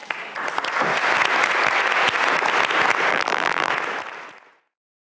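Audience applauding, starting just as the last piano note dies away, swelling within about a second into steady clapping, then fading out about four and a half seconds in.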